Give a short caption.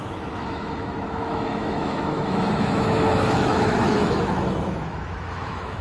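Interstate highway traffic.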